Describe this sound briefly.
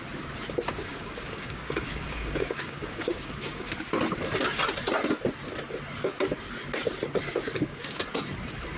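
Small hardened self-tapping screws being driven with a screwdriver into a galvanized sheet-steel case.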